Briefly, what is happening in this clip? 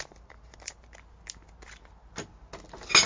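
Small clear plastic bag crinkling as it is handled and opened by hand: a scatter of short, sharp crackles.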